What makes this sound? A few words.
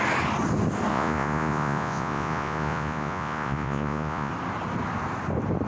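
vehicle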